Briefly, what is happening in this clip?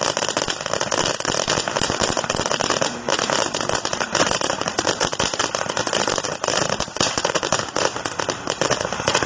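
Dominator Fireworks 'Dante's Peak' consumer fountain spraying sparks.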